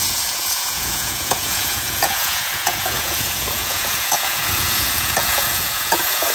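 Chicken and masala sizzling as they fry in a pot over an open fire, stirred with a spoon. Short sharp knocks come about once a second.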